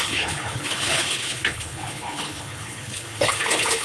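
Water running and splashing, as from a kitchen tap, with one sharp click about one and a half seconds in.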